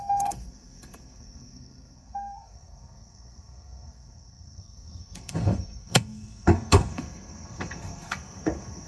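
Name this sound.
car hood latch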